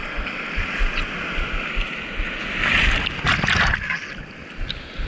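Ocean whitewash rushing and sloshing around a surfboard, heard from a camera mounted on the board. About three seconds in, a broken wave washes over the board and camera in a burst of loud splashing, then the rush settles to a quieter hiss of foam.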